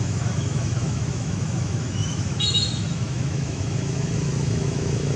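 Steady low rumbling background noise, with a brief high-pitched chirp near the middle.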